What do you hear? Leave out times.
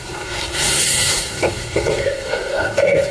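Hot water poured in short, faint splashes into a baking tray around foil pans of cake batter, filling a water bath.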